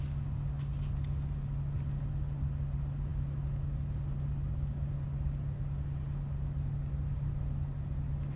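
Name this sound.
foil duct wrap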